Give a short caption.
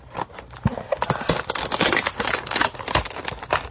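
Hands tearing open and handling a cardboard trading-card hanger box.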